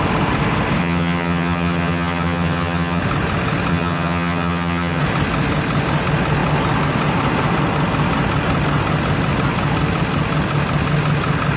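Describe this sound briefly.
Diesel locomotive engines running with a steady drone as a slow double-stack freight train rolls by.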